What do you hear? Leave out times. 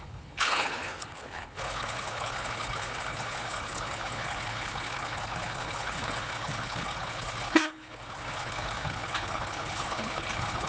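Small Simplex diesel locomotive's engine running as it hauls a narrow-gauge passenger train away along the track.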